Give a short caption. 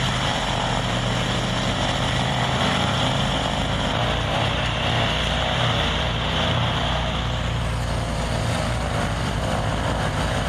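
Douglas C-47A's two Pratt & Whitney R-1830 Twin Wasp radial engines running steadily on the ground, a continuous low propeller drone.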